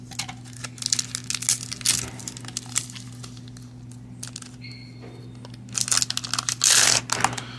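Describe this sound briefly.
Metallic foil baseball card pack crinkling and being torn open by hand, in bursts of crackling.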